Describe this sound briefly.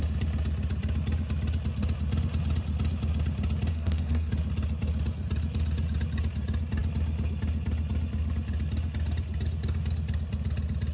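Buell XB12S Lightning's 1203 cc air-cooled V-twin idling steadily, a loud, even low-pitched beat.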